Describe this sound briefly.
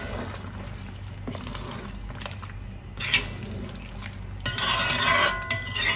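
A spoon stirring in a pot of simmering chicken.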